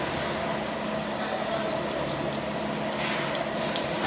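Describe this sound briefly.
Gear-cutting machine running on a large ring gear.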